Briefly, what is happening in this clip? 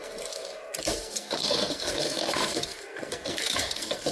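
Rice noodles being squeezed and broken up by hand in a bowl of water, with a quick run of splashes and knocks.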